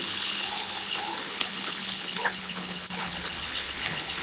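Tiger prawns sizzling on a wire grill over charcoal as they are turned with metal tongs, with a sharp click of the tongs on the grill about one and a half seconds in. A few faint animal calls sound in the background.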